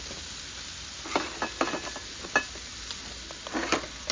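Pork sizzling and frying in a skillet on a camp stove, a steady hiss, with sharp clicks and knocks of tongs and containers being handled from about a second in.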